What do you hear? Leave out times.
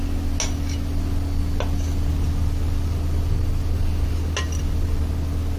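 A metal fork scraping and tapping against a glass mixing bowl as batter is scraped out into small glass bowls: about six sharp clicks spread out.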